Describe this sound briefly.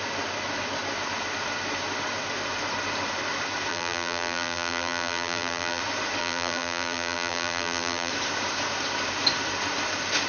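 Pork, shimeji mushroom and onion stir-fry steaming and sizzling in a covered pan: a steady hiss.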